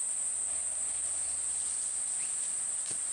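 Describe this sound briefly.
Steady high-pitched drone of insects in bush, holding level throughout.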